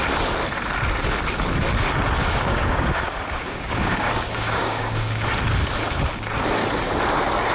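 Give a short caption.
Wind rushing over an action camera's microphone during a fast ski descent, mixed with the hiss and scrape of skis on packed snow, swelling and easing with the turns.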